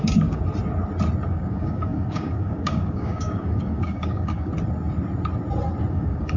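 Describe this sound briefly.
Meat cleaver chopping through spiny lobster shell on a wooden cutting board: a series of sharp chops at uneven intervals, over a steady low hum.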